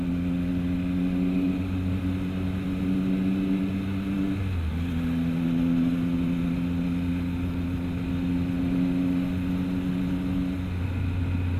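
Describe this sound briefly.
Triumph Trident 660's inline three-cylinder engine through an aftermarket Orion exhaust, running under way.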